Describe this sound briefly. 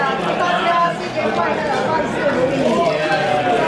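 Several people talking at once around a table: overlapping conversation and chatter, with no single voice standing out.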